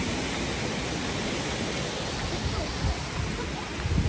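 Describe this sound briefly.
Flowing water making a steady, even rush, with irregular low rumbles.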